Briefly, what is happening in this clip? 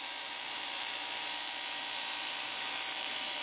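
Bauer 4-inch by 36-inch belt and 6-inch disc sander running, its 6-inch disc grinding the jagged peak off a piece of wood: a steady motor hum under the rasp of wood on abrasive.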